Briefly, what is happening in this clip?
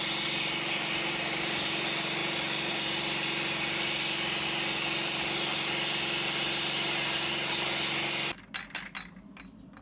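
Pressure washer running with a steady motor hum, and the high-pressure water jet hissing loudly against metal gears.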